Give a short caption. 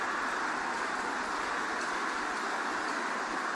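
Large congregation praying aloud all at once: a steady, even roar of many voices in which no single voice stands out.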